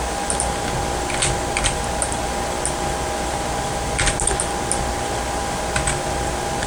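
Scattered light clicks of a computer keyboard and mouse being operated, about ten irregular taps, over a faint steady electrical hum.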